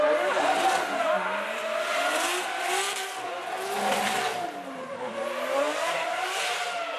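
BMW coupé drift car sliding under power: its engine revs rise and fall repeatedly, with tyres squealing.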